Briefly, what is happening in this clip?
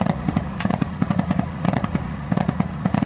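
Mitsubishi Lancer Evolution rally car's turbocharged four-cylinder engine idling steadily while stationary, its exhaust popping and crackling rapidly and irregularly throughout.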